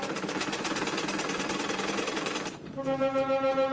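Sewing machine stitching in a fast, even run; it stops briefly near the end, then starts again with a steadier pitched motor whine.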